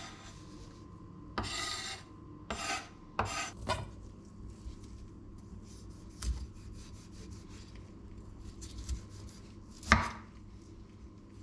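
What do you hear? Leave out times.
Chef's knife cutting on a bamboo cutting board.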